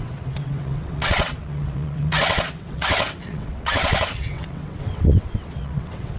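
Airsoft Honey Badger replica rifle firing four short rapid bursts about a second apart, followed by a single low thud.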